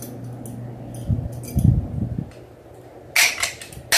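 Toy cap gun revolver being handled with small metallic clicks, then its hammer snapping down twice, two loud sharp cracks less than a second apart near the end.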